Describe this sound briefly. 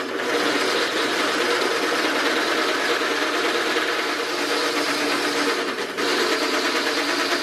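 Two sharp clicks.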